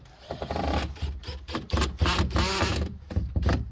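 Cordless drill running in short bursts as it drives screws into the coop's wooden wall panels, with knocks of wood and a low rumble throughout.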